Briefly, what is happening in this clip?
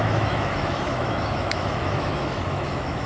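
Boeing 737 airliner's jet engines heard from a distance on approach and landing.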